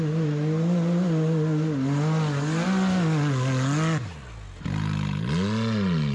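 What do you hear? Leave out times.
Side-by-side UTV engine working under load as the machine crawls over a rough, rocky trail, its pitch wavering with the throttle.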